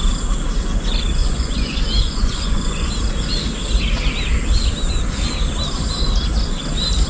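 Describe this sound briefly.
Small birds chirping and calling on and off over a steady chorus of insects and a low background rumble.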